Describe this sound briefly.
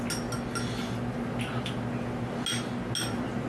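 Eating utensils tapping and clinking against dishes in a run of light clicks.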